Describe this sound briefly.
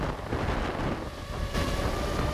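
FPV quadcopter's brushless motors (DYS Samguk 2207 2600KV on 5-inch props) whining, their pitch rising and falling with the throttle, with wind buffeting the on-board camera's microphone.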